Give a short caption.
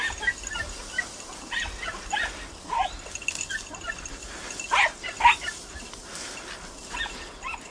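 Podenco hounds yelping and barking in bursts.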